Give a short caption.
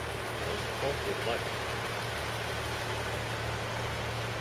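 Diesel multiple-unit train idling at a station platform, a steady pulsing low throb.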